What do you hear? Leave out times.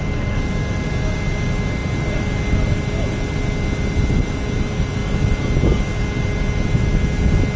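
Steady drone of heavy offshore machinery: a low rumble with several constant whining tones held over it throughout.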